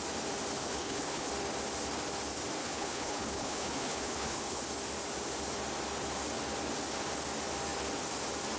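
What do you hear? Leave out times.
Gravity-feed paint spray gun hissing steadily as it sprays clear coat onto a plastic car grille, with a faint steady hum underneath.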